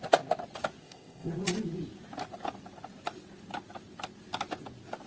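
A screwdriver working small screws in a plastic coin-bank case, giving faint, irregular clicks and ticks of metal on screw and plastic. A short low sound comes about a second in.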